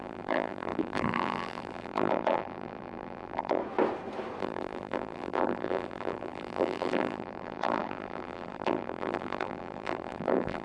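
Screwdriver working the screws of a chest freezer's louvred rear cover panel: a series of small, irregular clicks and taps of the tool on the screws and panel.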